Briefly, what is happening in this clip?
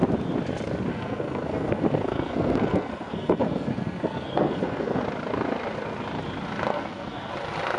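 Police helicopter flying overhead.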